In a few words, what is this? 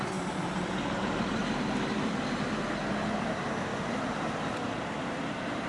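bus engine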